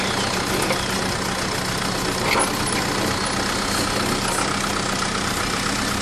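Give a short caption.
Electric mini tractor towing a loaded trailer over a dirt track: a steady low mechanical hum with the rattle of the trailer and a few sharp knocks as it bumps along.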